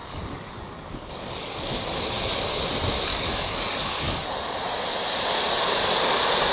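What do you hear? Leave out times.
Ice shove: sheets of broken shore ice pushing and piling up, a steady hissing, tinkling crackle of shards grinding over one another.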